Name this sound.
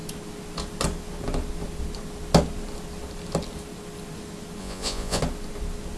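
clicking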